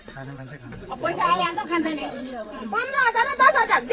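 Several people talking over one another at close range, with some high, wavering voices.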